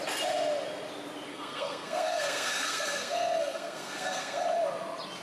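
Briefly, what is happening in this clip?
Spotted dove cooing.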